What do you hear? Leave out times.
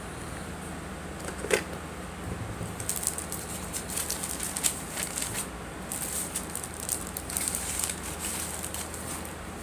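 Hands handling packaging and small items: rustling with scattered light clicks and taps, over a steady low hum.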